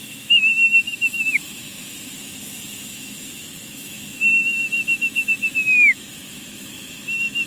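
A high, warbling whistle sounds three times, each lasting one to two seconds, with a quick pulsing flutter on a steady pitch. The longer calls drop in pitch at the end.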